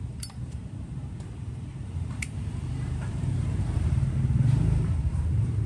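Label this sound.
road traffic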